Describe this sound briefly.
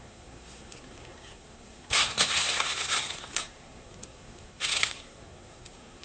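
Gloved hands packing dry sphagnum moss and clay pebbles into a terracotta pot: bursts of crackly rustling.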